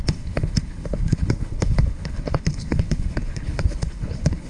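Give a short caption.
A camera worn on a trotting dog's head, jostling as it moves: a heavy low rumble of handling noise on the microphone, with a fast, irregular run of clicks and taps from the dog's footfalls and the rattling mount.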